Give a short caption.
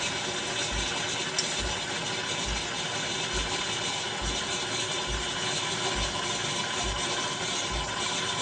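Automatic espresso machine frothing milk into a mug.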